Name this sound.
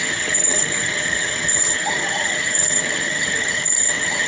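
cricket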